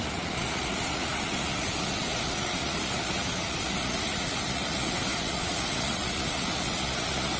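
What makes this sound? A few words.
rushing water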